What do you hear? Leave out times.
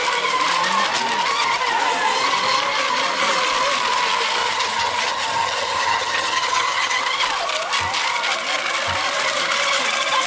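Several electric-powered RC racing boats running at speed together: a steady high whine from their motors and propellers, several pitches at once, over a hiss.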